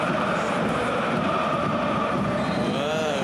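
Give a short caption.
A football stadium crowd singing a chant together, many voices holding a steady sung line.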